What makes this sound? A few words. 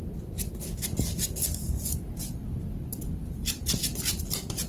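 feather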